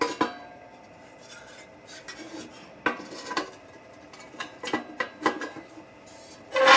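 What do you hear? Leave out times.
Vintage Tonka pressed-steel toy truck parts, a frame and a cab, being handled: scattered light metal clicks and taps.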